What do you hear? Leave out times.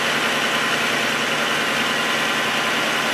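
A motor or engine running steadily, with several held tones.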